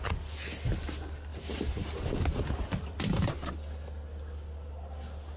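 A run of short knocks and rustles, loudest about three seconds in, over a steady low hum.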